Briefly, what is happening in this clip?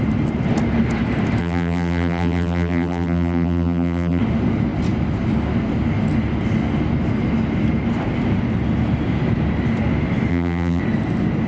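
Steady rumble and rush of an E7 series Shinkansen heard inside the passenger cabin as it runs at speed, with a faint high whine held over it.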